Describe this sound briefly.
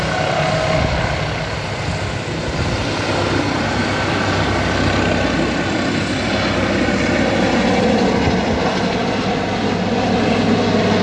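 Air ambulance helicopter's engines and rotor running at high power as it takes off and flies away.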